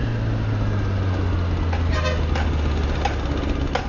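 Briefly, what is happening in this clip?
Kawasaki ZX-10R inline-four engine with an Austin Racing aftermarket exhaust, ridden in traffic.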